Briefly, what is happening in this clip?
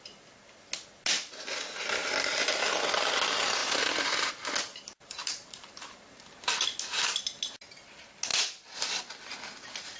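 Polystyrene foam packaging being handled and opened: foam rubbing and scraping, with many sharp clicks and taps.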